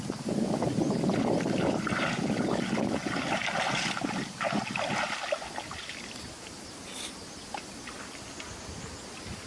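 Shallow muddy water splashing and sloshing as a person wades through it and works her hands through it, busy and irregular at first, then dying down to faint occasional splashes about halfway through.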